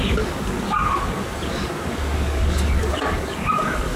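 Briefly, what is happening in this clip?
Pressed-steel toy camper shell being handled and fitted together.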